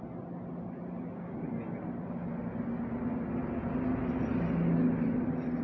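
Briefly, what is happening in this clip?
A motor vehicle engine running.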